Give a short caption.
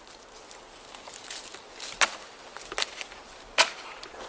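Sharp snaps of dry twigs and pine branches with footsteps on the forest floor. A few separate cracks.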